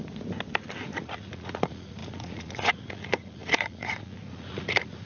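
A knife cutting and scraping boiled chicken meat off the bone on a plastic plate: irregular clicks, snaps and scrapes, a few louder ones in the second half, over a low steady hum.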